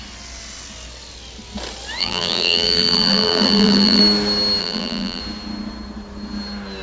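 Electric motor and propeller of an Avios Grand Tundra RC bush plane on a 4-cell battery throttling up: a rising whine about one and a half seconds in, then a steady high whine over a lower propeller drone. It is loudest as the plane passes close and fades as it climbs away near the end.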